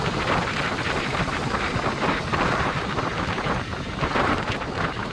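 Wind buffeting the microphone of a moving motorcycle, a loud, steady, gusty rushing.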